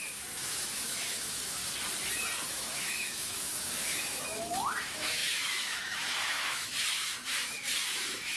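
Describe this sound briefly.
Water from a garden hose spraying onto a concrete enclosure floor, a steady hiss.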